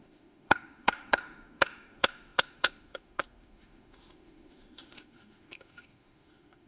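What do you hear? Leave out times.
A wooden stick baton striking the spine of a knife set into a wooden billet, batoning the blade through to split wood off down to a stop cut.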